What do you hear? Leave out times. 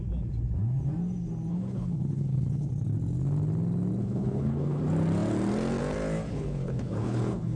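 Factory Five GTM's V8 engine accelerating hard from low speed, heard from inside its cabin.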